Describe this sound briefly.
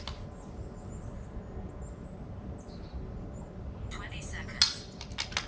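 Scattered metallic clicks and clinks from a .22 rimfire rifle being worked.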